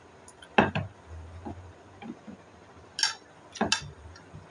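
A few short, irregular clicks and taps from cake being eaten face-first off plates on a tabletop: plates knocking on the table and mouth smacks, the sharpest about a second in.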